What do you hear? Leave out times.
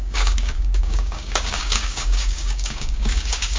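Cardboard hobby box of Topps Chrome trading cards being handled and opened, its foil-wrapped packs taken out with repeated crinkling and rustling over a low handling rumble.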